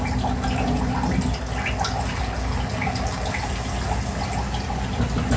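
Silicone spatula scooping and turning steamed biryani rice in a nonstick pot: soft scrapes and small scattered clicks over a steady low hum.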